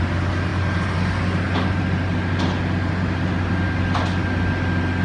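Garbage truck running steadily: a low mechanical hum with a thin, steady high whine held above it.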